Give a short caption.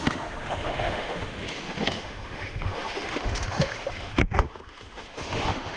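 Seawater splashing and slapping around a camera held at the waterline beside a rowing boat's hull.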